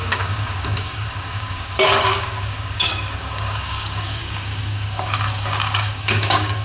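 Peanuts sizzling as they finish frying in hot oil in an iron kadai, with a steel slotted skimmer scraping and knocking against the pan as they are scooped out. A sharp metal clank about two seconds in is the loudest sound, another follows a second later, and a few lighter clinks come near the end.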